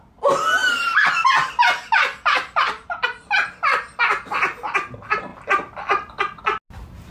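A loud cry, then a woman laughing hard in short regular bursts, about three a second, that grow weaker and stop abruptly near the end.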